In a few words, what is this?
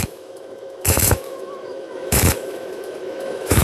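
welding arc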